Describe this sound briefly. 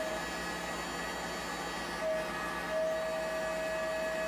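Scattered handling clicks and knocks.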